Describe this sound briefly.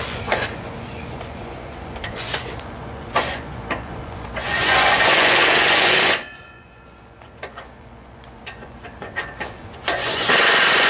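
Hand work on an exhaust system under a car: scattered metal clinks and knocks from tools and pipe parts.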